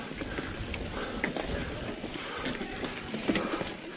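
Mountain bike riding fast over a dirt singletrack: steady tyre and trail noise with scattered clicks and rattles from the bike.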